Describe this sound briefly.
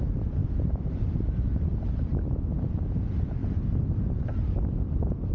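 Wind buffeting the microphone: a steady low rumble, with a few faint clicks.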